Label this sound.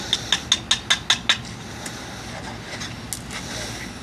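copper billet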